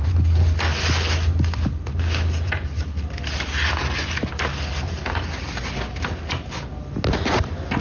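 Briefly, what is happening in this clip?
Paper pages of a folded, hand-made booklet rustling and crinkling as they are handled and turned.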